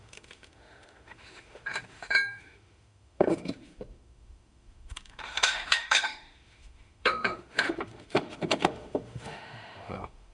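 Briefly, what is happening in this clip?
Loose steel hardware being handled.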